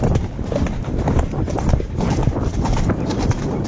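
A ridden horse's hooves clip-clopping in a steady, regular beat on a tarmac path.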